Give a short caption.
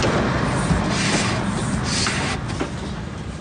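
Rubber hydraulic hoses and grommets being handled and pushed through openings in a fiberglass boat hull: a few scattered light knocks and clicks with some rubbing.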